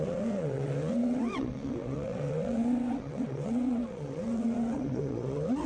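FPV freestyle quadcopter's brushless motors whining, the pitch swinging up and down with the throttle. There is a sharp rising punch about a second in and another near the end.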